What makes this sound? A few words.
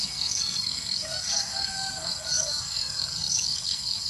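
insects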